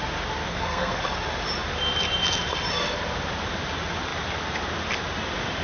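Crickets chirping in a steady, fast high trill over faint background hiss, with a few faint clicks and short tones about two to three seconds in.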